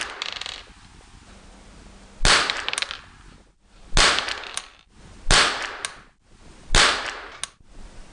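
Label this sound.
rifle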